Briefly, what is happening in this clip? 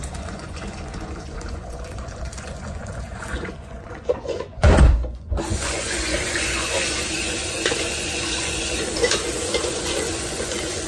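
Kitchen faucet running steadily into a stainless steel pot of hard-boiled eggs in a metal sink, cooling the eggs under cold water, with a few knocks of the pot against the sink.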